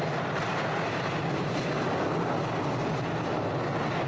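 Twin jet engines of a Boeing 737 airliner running at takeoff thrust during its takeoff roll: a steady rushing noise.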